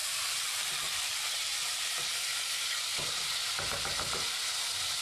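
Chunks of beef and pork sizzling steadily in olive oil as they brown in a pot, stirred with a wooden spoon, with a few knocks about three to four seconds in.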